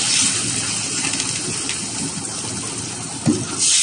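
Water just poured into a hot pan of fried onions and spices, the sizzle dying down to a faint hiss. Near the end, a short scrape of a spoon stirring the pan.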